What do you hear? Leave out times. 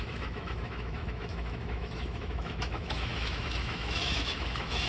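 A German shepherd puppy pawing and splashing in its metal water bowl: irregular splashes and knocks, with a dog panting.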